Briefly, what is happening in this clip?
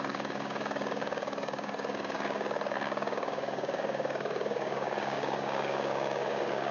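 Eurocopter AS550 Fennec military helicopter taking off: its turbine and rotor run at full power as it lifts from the ground, hovers and flies off overhead. The sound is loud and steady.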